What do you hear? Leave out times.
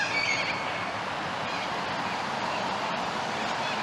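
Noisy miners giving harsh calls in scattered bursts.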